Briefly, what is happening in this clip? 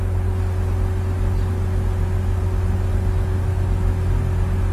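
Steady low electrical hum with a faint steady tone above it and a background hiss, unchanging throughout, with no clicks.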